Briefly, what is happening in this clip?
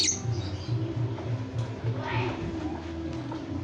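Caged lovebirds giving short, shrill calls: about fifteen sharp cries scattered irregularly, some in quick pairs or triplets, over a faint steady low hum.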